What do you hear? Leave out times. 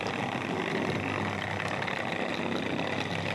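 Tri-ang model railway locomotives running on track: a steady electric motor whine with wheel and rail rumble.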